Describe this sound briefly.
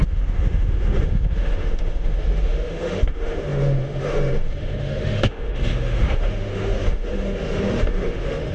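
Banger race car's engine heard from inside the stripped-out cabin, revving up and down as it is driven hard around the track, with repeated knocks and clatter from the bare bodyshell.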